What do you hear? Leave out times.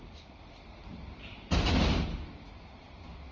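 About a dozen heavy, resonant thuds, each ringing out briefly, coming faster and faster.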